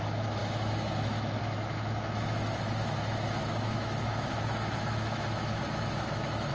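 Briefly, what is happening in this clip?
Massey Ferguson 385 tractor's diesel engine running steadily under load while powering a wheat-straw chopping machine, a constant heavy drone with a steady whine over it.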